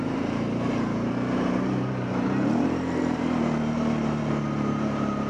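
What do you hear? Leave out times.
Kawasaki Brute Force 750 ATV's V-twin engine running while the quad is ridden along a trail, its pitch rising and falling with the throttle.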